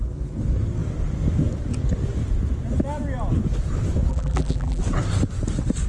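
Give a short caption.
Kawasaki KLX-230R's air-cooled single-cylinder engine running at low revs, a steady low rumble, with wind noise on the microphone; the rider finds something wrong with its throttle.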